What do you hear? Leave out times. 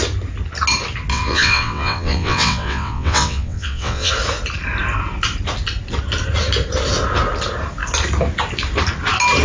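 Metal spoons clicking against bowls, with slurping and chewing, as two people eat hot kimchi sujebi soup.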